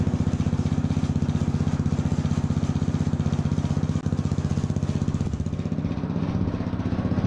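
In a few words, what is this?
tractor engine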